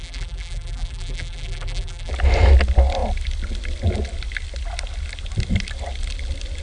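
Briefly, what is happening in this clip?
Muffled underwater sound picked up through an action camera's housing: a steady low rumble with scattered soft knocks and gurgles.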